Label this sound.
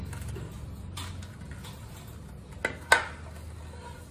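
actuator housing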